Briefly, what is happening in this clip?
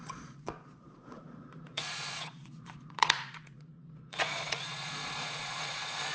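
Ryobi cordless right-angle drill boring holes through a metal bracket on a plastic motorcycle front fender, in four short runs, one of them very brief. In each run the motor whine steps up in pitch as it gets up to speed.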